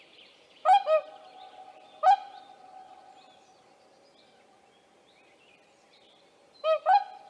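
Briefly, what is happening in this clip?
Whooper swans calling.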